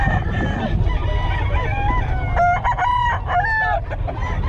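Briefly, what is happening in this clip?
Several gamecock roosters crowing over one another.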